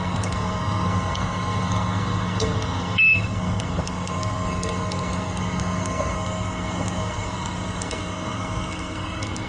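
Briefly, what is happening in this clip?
Homemade PET-bottle filament maker running: its small DC gear motors and 3D-printed gear trains give a steady low hum and whine while pulling the bottle strip through the hot nozzle, with scattered light clicks.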